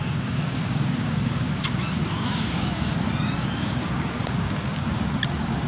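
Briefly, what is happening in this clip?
Outdoor ambience.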